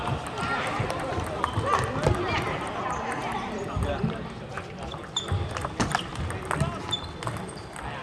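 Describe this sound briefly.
Table tennis ball clicking off bats and the table during play, a series of short sharp knocks, over background voices in the hall.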